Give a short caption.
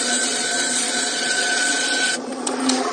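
Electric hedge trimmer running in spurts as it cuts an ivy hedge, its motor buzz switching off and on again several times with short pauses between runs.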